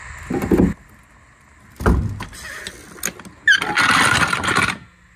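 Small floor jack being lowered and pulled out from under the car: a couple of metallic clunks, then about a second of rolling scrape with a brief squeak at its start.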